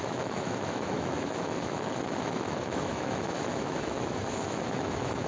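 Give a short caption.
Heavy rain falling steadily.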